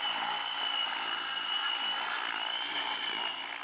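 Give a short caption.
Compass Atom 6HV electric model helicopter in flight, its motor and rotor head giving a high, steady whine that wavers slightly in pitch. Wind gusts buffet the microphone the whole time.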